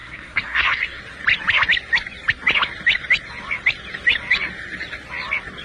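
Quail calling: a quick run of short, sharp high notes, about three a second, thinning out near the end.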